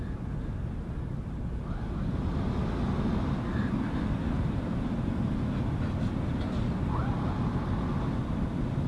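Steady outdoor background noise like distant road traffic, which gets louder about two seconds in.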